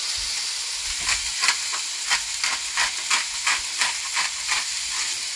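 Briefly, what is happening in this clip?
Chicken, onions and peppers sizzling steadily on a hot cast iron griddle.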